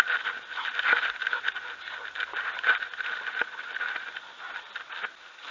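Footsteps crunching on a dirt and gravel track, with irregular scraping and rustling from a body-worn camera on the move.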